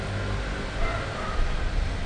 Pl. Ioniou Voulis, Napoleontos Zampeli, Corfu, Greece - Ioniou Voulis Square - Πλατεία Ιονίου Βουλής
Motorbikes and cars passing by. Then a slow moving bicycle. The square is surrounded by 3 streets, Napoleontos Zampeli, Ilia Politi and Moustoxidi street.